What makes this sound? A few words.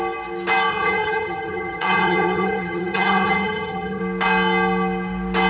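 bell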